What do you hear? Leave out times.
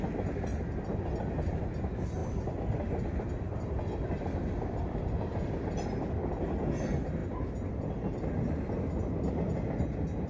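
Freight train cars rolling past at close range: a steady rumble of steel wheels on the rails, with scattered sharp clacks.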